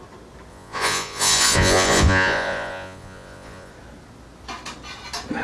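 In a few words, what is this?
weight plates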